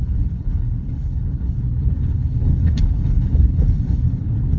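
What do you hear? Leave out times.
Car driving on a narrow paved road: a steady low rumble of engine and tyres, with a few brief clicks.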